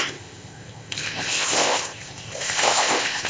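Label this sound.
lake waves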